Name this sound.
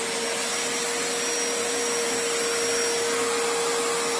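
vacuum cleaner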